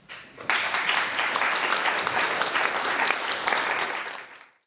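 An audience applauding, building up within the first second, then cut off by a quick fade shortly before the end.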